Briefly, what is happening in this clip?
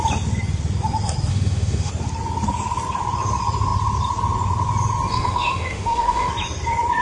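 Birds calling.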